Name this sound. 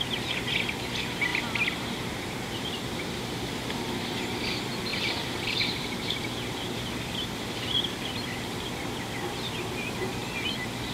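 bird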